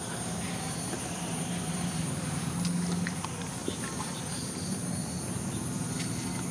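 Outdoor ambience with a steady high-pitched insect drone, a low hum underneath and a few faint scattered ticks.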